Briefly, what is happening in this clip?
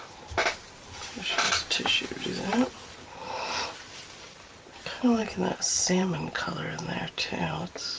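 Soft, half-whispered speech in a small room.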